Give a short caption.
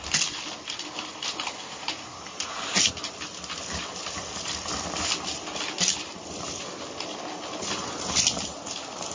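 Vacuum cleaner switching on and running over carpet: a steady rush of motor and airflow with frequent sharp crackles and ticks.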